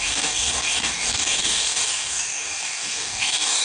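Drill bit boring into a metal block, cutting and scraping in a quick run of rasping strokes, about three a second, over the first couple of seconds. Near the end a high whine rises and holds. The hole is being drilled out for re-threading a stripped bolt hole.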